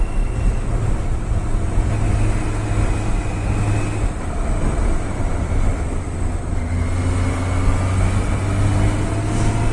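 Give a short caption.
Yamaha Fazer's inline-four engine accelerating.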